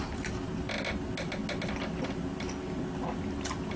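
Close-miked mouth sounds of a person chewing a mouthful of soft chocolate cake: scattered short wet clicks and smacks, busiest around one to two seconds in.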